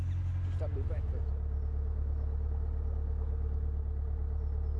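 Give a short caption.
Narrowboat's diesel engine running at cruising speed, a steady low throb heard from aboard the boat.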